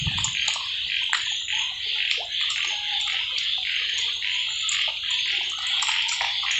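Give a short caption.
Domestic ducks dabbling their bills in shallow muddy water: a continuous run of small irregular wet slurps and clicks over a steady high hiss.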